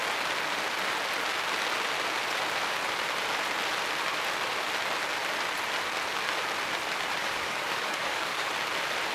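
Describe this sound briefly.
Steady rain falling, an even hiss that holds throughout.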